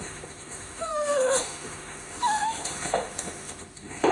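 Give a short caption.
A puppy whining in a few short, high calls that fall in pitch, at a closed door, wanting to be let out to relieve itself. A few sharp taps fall between the calls.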